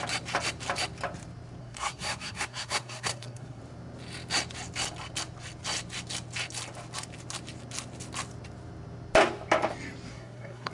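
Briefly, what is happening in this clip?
Hand saw cutting through a deer carcass.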